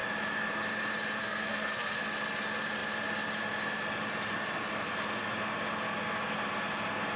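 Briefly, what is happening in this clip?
John Deere 8100 tractor pulling a John Deere 946 MoCo discbine that is cutting hay. The six-cylinder diesel and the spinning mower run steadily under load, with a constant high whine over the drone.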